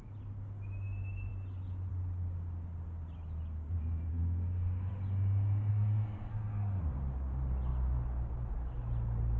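A motor's low, steady drone that drops in pitch about six and a half seconds in and grows louder toward the end, with a few faint high bird chirps over it.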